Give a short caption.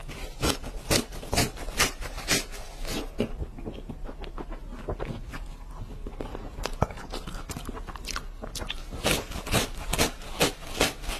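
Close-miked biting and chewing of crunchy chocolate sticks: many sharp, irregular crunches as the sticks are bitten off and chewed.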